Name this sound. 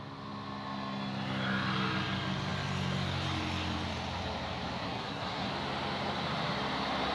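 bus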